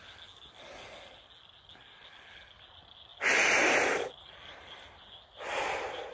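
Two loud, breathy exhales close to the microphone, one about three and a half seconds in lasting nearly a second and a shorter one near the end, over a faint steady high hum.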